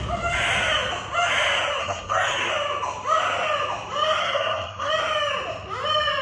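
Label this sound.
baby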